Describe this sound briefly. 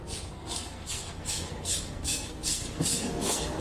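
LMS Royal Scot class steam locomotive 46115 Scots Guardsman, a three-cylinder 4-6-0, passing at speed with its support coach.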